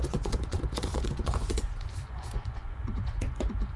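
Typing on a computer keyboard: a quick run of key clicks for about two seconds, then a few scattered clicks.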